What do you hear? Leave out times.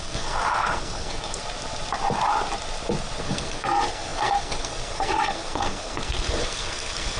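Food sizzling in hot oil in a pan while it is stirred, with a steady frying hiss and many small clicks and scrapes from the spatula.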